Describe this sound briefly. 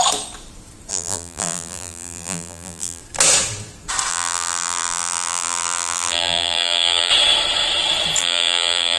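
Battery-powered toy kitchen appliances: clicks of plastic parts being handled.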